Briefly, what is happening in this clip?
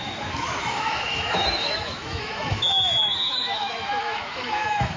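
Volleyball rally in a large gym: players and spectators calling and shouting over each other, with the ball being struck and bouncing on the hardwood court. There are a few short, high squeaks, typical of sneakers on the floor.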